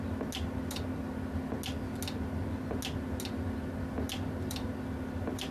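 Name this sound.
clicks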